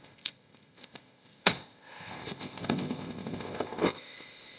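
A large kitchen knife cutting along the top seam of a cardboard box. A sharp click comes about one and a half seconds in, then a scratchy slicing sound for about two seconds that ends with a knock.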